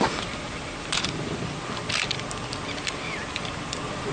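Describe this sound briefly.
Scattered sharp clicks and knocks of hard plastic toy cars being handled and set down on asphalt.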